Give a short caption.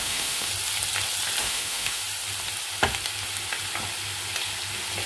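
Chopped onions sizzling in ghee and mustard oil in a nonstick pan as a silicone spatula stirs them, with scattered scrapes and a few sharper knocks of the spatula against the pan.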